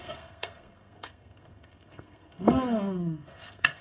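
A fork stirring and mashing thick split-pea purée and butter in a plastic bowl: a soft squelching scrape with a few light clicks of the fork against the bowl. Midway a woman hums an appreciative "mmh".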